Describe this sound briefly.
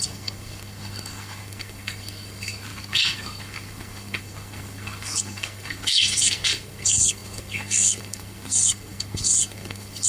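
Newborn budgerigar chick cheeping while the hen feeds it.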